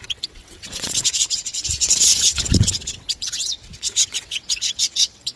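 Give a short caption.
European goldfinches twittering in several bursts of rapid, high chirps.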